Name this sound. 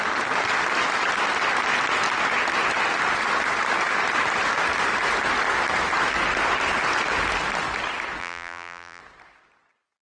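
audience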